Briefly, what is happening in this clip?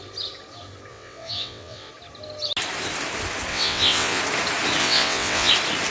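Songbirds chirping and calling.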